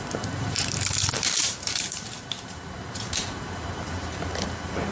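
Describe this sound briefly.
Handling a glass snack jar: a few clicks and clinks of glass and cap, and a rustling tear as the foil seal is pulled off.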